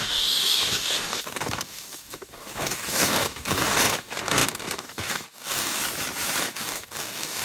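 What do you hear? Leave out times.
Rustling and crinkling of nylon gear as camp is packed up inside the tent: a down sleeping bag being compressed in its stuff sack and an inflatable sleeping pad being pressed down.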